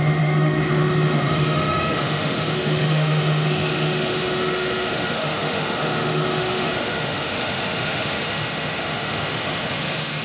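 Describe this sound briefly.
Airbus A320-232's two IAE V2500 turbofans at taxi power: a steady jet whine over a low hum.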